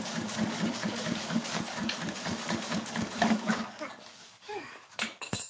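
Single-cylinder Hatz diesel being hand-cranked for a cold start: a rapid, even beat as the engine is spun over. It slows and dies away about three and a half seconds in, followed by a few sharp knocks.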